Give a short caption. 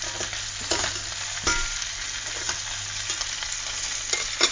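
Bacon-wrapped quails sizzling steadily in foaming butter and oil in a stainless steel sauté pan, with a few sharp clicks of metal tongs against the pan as the birds are turned.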